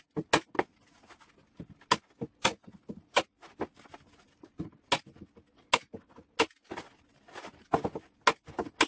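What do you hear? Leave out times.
Hand staple gun firing staples through a plastic tarp into wooden decking boards.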